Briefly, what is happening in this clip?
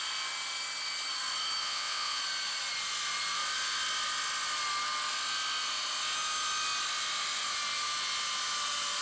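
Hart 6½-inch cordless circular saw ripping lengthwise through a wooden board under steady load, motor whining and blade cutting without stalling.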